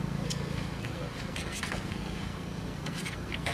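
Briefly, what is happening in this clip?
Eating sounds.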